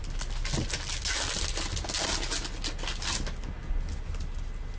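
Bowman baseball trading cards being slid and flicked through by hand: a run of quick rustling swishes for about three seconds, then quieter handling.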